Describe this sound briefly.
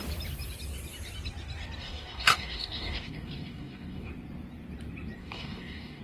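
Birds chirping with many short, faint calls over a low outdoor rumble, broken by a few sharp clicks and a swish.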